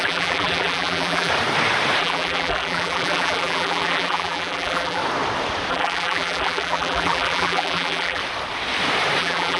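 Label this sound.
ocean waves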